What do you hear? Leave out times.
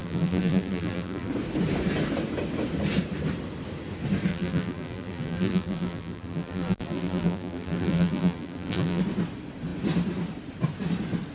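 A BNSF coal train rolling past.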